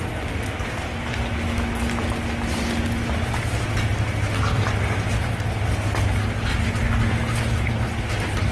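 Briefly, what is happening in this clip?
Rain falling steadily, with scattered ticks of drops and a low hum underneath.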